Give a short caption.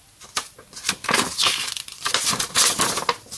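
Folded paper leaflets handled and unfolded by hand.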